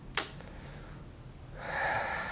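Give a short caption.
A man letting out two heavy sighs.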